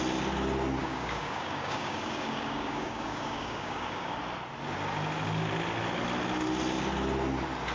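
Road traffic on a main road: steady tyre noise with two louder vehicles driving past, one at the very start and another near the end.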